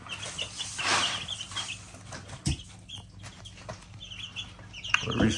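Young chicks, about two weeks old, peeping softly in short scattered chirps, with a brief rustle about half a second in.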